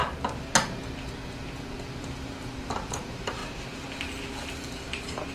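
Soft clicks and taps of a metal spoon against a nonstick frying pan while a tapioca is turned and shaped: a few sharp ticks in the first second, then sparser, fainter ones, over a steady low hum of the lit gas burner.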